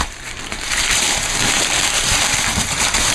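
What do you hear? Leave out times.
Tissue paper crinkling and rustling as hands rummage through it.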